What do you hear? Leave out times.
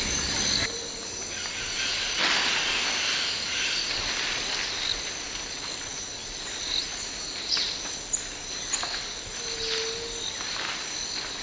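Tropical forest ambience: insects shrilling steadily at a high pitch, with scattered short bird calls.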